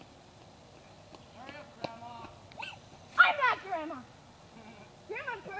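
A high-pitched voice giving wordless wavering calls in three bursts, the loudest a long call about three and a half seconds in that falls in pitch.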